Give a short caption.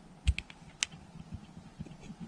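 Small clicks and knocks of plastic and metal parts of a Daiwa Tatula CT baitcasting reel being handled and pressed together as the frame is fitted around the main gear and handle shaft.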